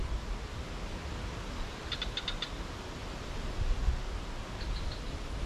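Wind buffeting the microphone: a steady hiss with uneven low rumbles. Two short runs of faint, quick high ticks, about two seconds in and again near five seconds.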